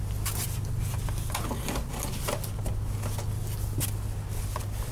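Two-stroke chainsaw idling with a steady low drone between cuts, with scattered light clicks and taps over it.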